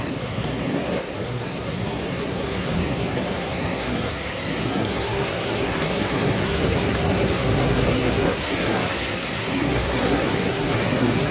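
Steady rush of fast-flowing water from a swollen stream, heavy in the low end.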